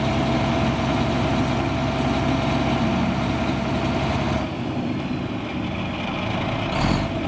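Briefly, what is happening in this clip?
Mack six-cylinder turbo diesel engine of a 1985 Mack RS688L mixer truck, running at a steady idle.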